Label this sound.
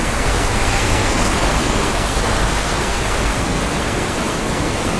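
noise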